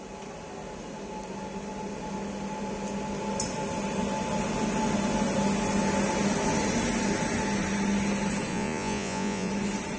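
Electric freight locomotive passing close by: a steady hum with a few held tones, growing louder as it approaches and loudest as the locomotive goes past about five and a half seconds in, then the wagons rumbling along behind. There is one sharp click about three and a half seconds in.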